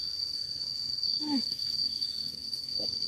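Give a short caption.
Insects droning at one steady high pitch, faint.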